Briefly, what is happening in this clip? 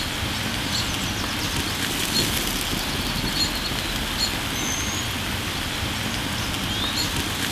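Outdoor ambience over a bed of charcoal embers: scattered small crackles and clicks from the coals under a spit-roasting pig, with small bird chirps over a steady hiss.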